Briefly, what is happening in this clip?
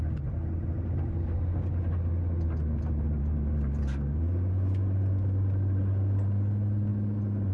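Off-road 4x4's engine running loud and steady under load on a rough trail. Its pitch dips and comes back up as the throttle is eased and reapplied.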